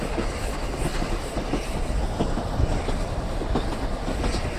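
Regional passenger train running along the track: a steady low rumble with irregular clicks of wheels on the rails.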